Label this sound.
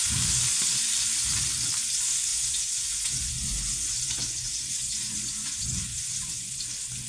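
frying garlic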